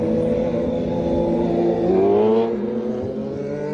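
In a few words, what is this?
vehicle engine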